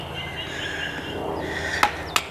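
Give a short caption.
Wooden baton knocking on the spine of a knife, battoning it into sweet chestnut to round off the edges of a mallet.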